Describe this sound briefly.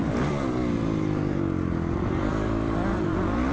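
Motocross bike engine ridden hard, its revs climbing and dropping again and again as the rider accelerates, shifts and backs off around the track.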